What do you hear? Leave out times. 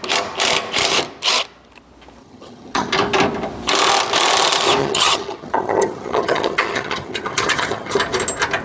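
Cordless brushless drill working steel truck frame, drilling and threading 7/16-inch holes for mounting bolts.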